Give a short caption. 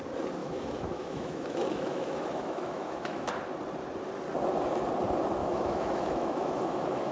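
Skateboard wheels rolling on pavement, a steady rumbling roll with a few sharp clicks.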